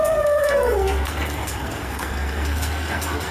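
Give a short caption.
An animal gives two long whining wails.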